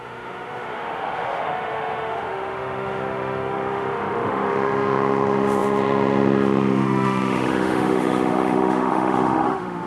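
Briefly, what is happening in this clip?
Airbus A319-111's CFM56 jet engines running during the landing rollout.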